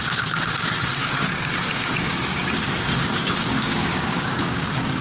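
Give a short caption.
Model train running past on a layout.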